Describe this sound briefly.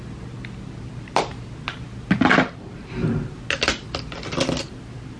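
Makeup compacts and small plastic containers being handled on a desk.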